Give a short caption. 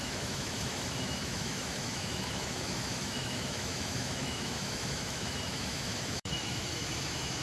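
Cooking pot at a hard rolling boil over a wood fire, a steady bubbling hiss with a low rumble.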